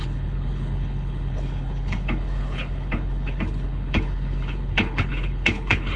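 Steady low idling engine hum. Over it come short metallic clicks and clanks from a long lug wrench being worked on a semi-trailer wheel's lug nuts, more frequent in the second half.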